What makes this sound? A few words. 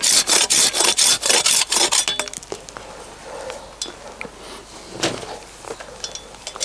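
hand saw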